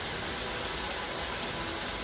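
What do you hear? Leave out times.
Chopped cherry tomatoes and onions frying in a stainless steel sauté pan: a steady sizzle.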